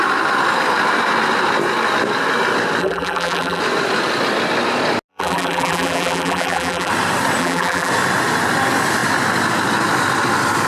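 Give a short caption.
Scania 5-series V8 trucks driving slowly past at low speed, their engine and running noise growing louder as they come closer.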